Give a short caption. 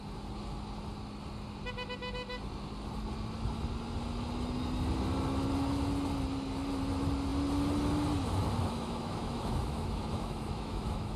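Road traffic: a vehicle engine running steadily.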